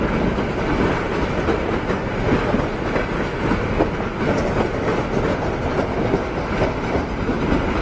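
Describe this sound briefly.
Double-deck passenger coaches rolling past on the track, a steady rumble of wheels on rail with a clickety-clack as the wheels run over the rail joints.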